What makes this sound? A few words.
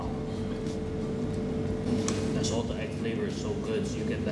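hum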